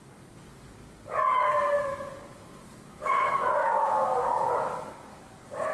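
An animal's two drawn-out, high-pitched whining calls, the first about a second long and the second about two seconds.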